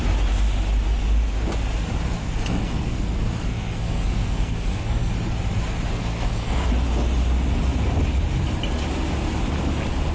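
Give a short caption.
A moving bus's engine and road rumble with wind rushing past the open window.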